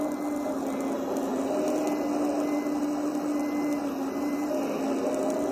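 Small electric motor of a radio-controlled construction model whining steadily, its pitch dipping slightly a few times as the load changes.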